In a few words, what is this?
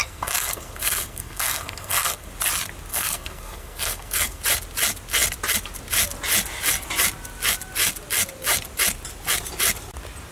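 knife on corn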